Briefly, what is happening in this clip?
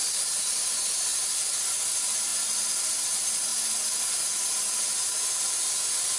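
AMIX PT-100 horizontal band sawmill running with no log in it: its electric drive motor and band blade make a steady hiss with a faint, even whine.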